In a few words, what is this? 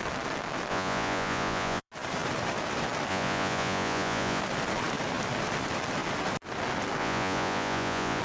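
rain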